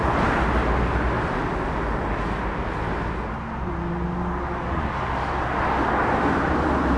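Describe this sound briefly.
Audi S3 sedan's turbocharged four-cylinder driving at speed over steady tyre and wind noise.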